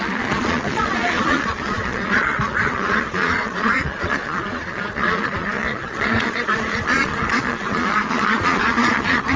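A flock of domestic ducks quacking over and over, many voices at once, over rushing water, with splashing as they crowd in the current.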